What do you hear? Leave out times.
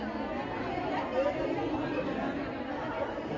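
Many people talking at once in a crowded room: a steady chatter of overlapping voices, with no single speaker standing out.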